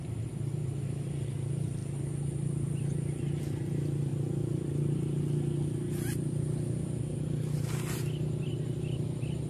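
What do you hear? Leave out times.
A steady low motor drone with a thin, steady high whine above it. A couple of brief clicks come late on.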